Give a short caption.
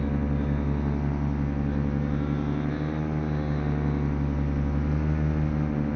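PAP paramotor's Top 80 single-cylinder two-stroke engine and propeller running steadily in low-level flight.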